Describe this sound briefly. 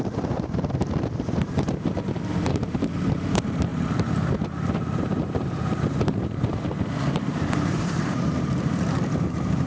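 Motorcycle engine idling with a steady low pulse.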